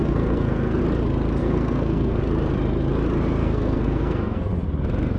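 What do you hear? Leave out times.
Small petrol engine of a motorized snowboard running continuously under way, its pitch shifting now and then with the throttle.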